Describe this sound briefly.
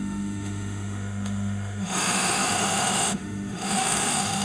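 Juki MO-6700 series four-thread overlock machine stitching knit fabric in short runs.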